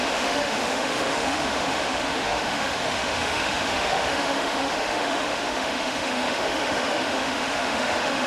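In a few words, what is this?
freight train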